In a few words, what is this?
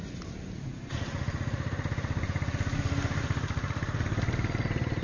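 motorcycle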